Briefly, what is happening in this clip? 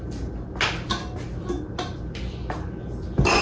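Stainless steel pots and metal utensils clinking and knocking: a few separate clatters.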